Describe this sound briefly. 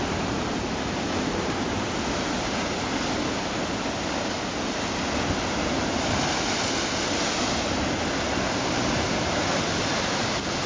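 Heavy ocean surf crashing and churning against basalt rocks.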